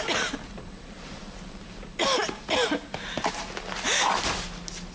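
A woman coughing in short, strained fits: one at the start, two more between two and three seconds in, and a longer breathy cough about four seconds in.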